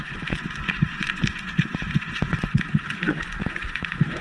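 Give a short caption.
Underwater ambience picked up through a gun-mounted camera housing during a breath-hold dive: dense, scattered clicks and crackles over a steady hiss, with irregular low thumps throughout.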